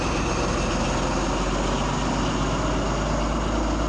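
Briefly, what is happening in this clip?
Class 43 HST power car's diesel engine running at the platform.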